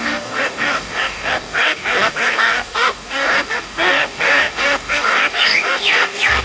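Ducks quacking rapidly, several calls a second, in an overlapping chatter. Over the last second and a half a run of high, falling whistled calls joins in.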